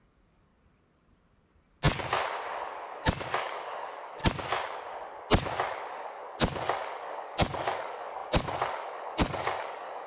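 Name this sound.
pistol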